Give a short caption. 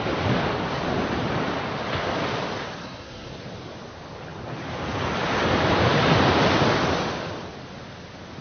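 Sea waves breaking on rocks.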